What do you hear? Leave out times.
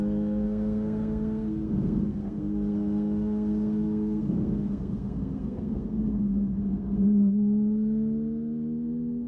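Porsche Cayman GT4's 3.8-litre flat-six with open exhaust, driven hard on track and heard from inside the car. Its note climbs steadily under acceleration and drops sharply at each gear change, several times. On downshifts into corners it gives quick blips.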